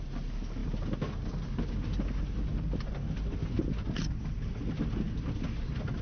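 Pickup truck driving through a tall kale crop, heard from inside the cab: a steady engine and tyre rumble, with kale stalks and leaves constantly brushing and snapping against the bodywork as the crop is flattened, giving many short cracks and knocks.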